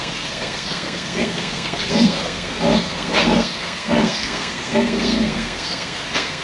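A sow grunting in short calls, about two a second, with brief high-pitched squeals from newborn piglets over the grunts.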